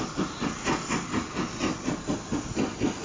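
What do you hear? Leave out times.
LNER K1 steam locomotive 62005 working under power as it approaches, its exhaust beats coming in a regular rhythm that grows louder and quicker.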